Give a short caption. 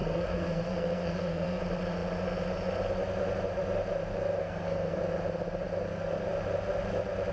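Blade 350 QX2 quadcopter's four brushless motors and propellers humming steadily in flight, picked up by a GoPro mounted on the drone.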